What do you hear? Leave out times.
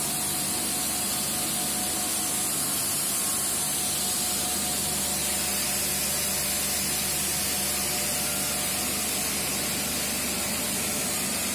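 Starch processing-line machinery running: motors, conveyors and vibrating screens carrying chopped material make a loud, steady noise with a constant hum.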